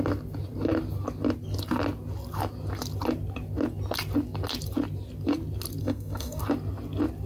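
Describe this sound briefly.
Pieces of a small unglazed clay pot being bitten off and chewed: repeated sharp, crisp crunches, over a low steady hum.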